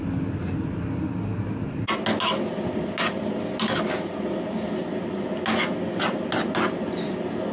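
A cooking spoon and spatula clicking and scraping against a stainless-steel pan as thick sauce is spooned over whole fish: a run of sharp, irregular taps from about one and a half seconds in, over a faint steady hum.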